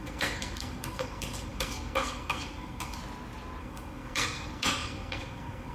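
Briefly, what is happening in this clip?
Kitchen utensils clicking and scraping against a bowl and skillet on a counter: scattered light clicks.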